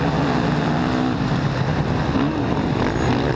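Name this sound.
quad engine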